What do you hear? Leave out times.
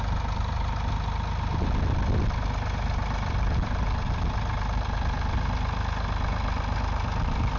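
Ford 3000 tractor's three-cylinder engine running steadily under load as it pulls a plough, with a heavy low rumble of wind on the microphone underneath.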